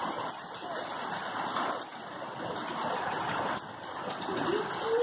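Heavy rain and running floodwater making a steady, even rushing noise.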